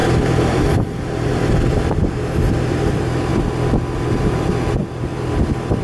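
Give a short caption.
Outdoor unit of a 5-ton R410A heat pump running while being charged, with the compressor and condenser fan giving a steady low hum under a rush of air. Irregular light knocks and rustles from handling on the microphone come through on top.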